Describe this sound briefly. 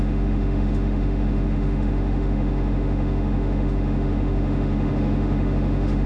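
Diesel excavator engine idling close by, running steadily at an even pitch with no revving.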